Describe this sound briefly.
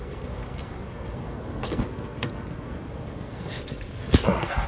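Keys jangling and handling noise as a person gets into a car.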